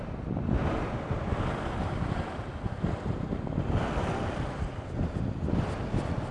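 Wind buffeting the camera's microphone: a loud, uneven low rumble that swells and drops in gusts.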